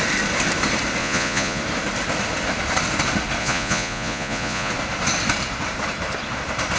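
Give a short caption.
Passenger train coaches rolling away over points and rail joints, their wheels clacking in an uneven run of clicks over a steady rumble. The sound slowly fades as the train recedes.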